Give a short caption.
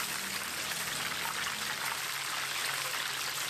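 Battered chicken pieces deep-frying in a wok of hot oil: a steady, dense sizzle and bubbling.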